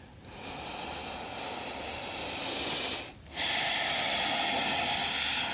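A woman's deep breathing during yoga practice: a long breath that grows louder for about two and a half seconds and stops sharply, then a second long breath that slowly fades.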